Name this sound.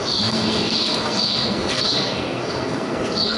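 bird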